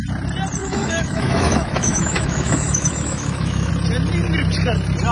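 Off-road SUV engine running steadily at low revs as the vehicle crawls down a muddy bank.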